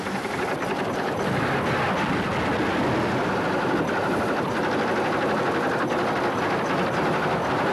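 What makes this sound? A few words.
helicopter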